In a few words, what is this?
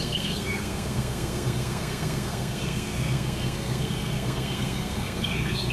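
bird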